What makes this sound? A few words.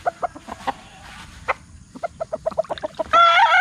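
rooster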